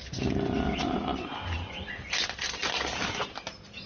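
Clear plastic film crinkling and crackling as it is handled and peeled off a small box. There is a soft rustle first, then a run of sharp crackles between two and three and a half seconds in.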